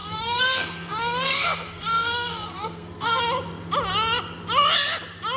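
A newborn baby a couple of minutes old crying, a string of short wails about one a second. A steady low hum runs underneath.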